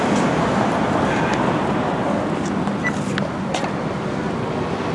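Steady background noise of road traffic, with a few faint clicks.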